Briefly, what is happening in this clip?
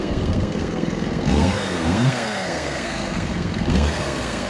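Stihl two-stroke chainsaw revving up and down in quick blips.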